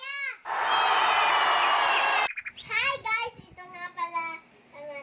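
Young girls' voices talking, interrupted about a second in by a loud burst of cheering that lasts nearly two seconds and cuts off suddenly.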